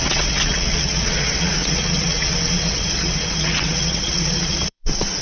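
Steady high-pitched chorus of insects shrilling, with a few faint ticks. The sound cuts out for an instant near the end.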